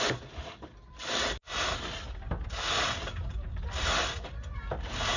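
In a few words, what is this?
chain hoist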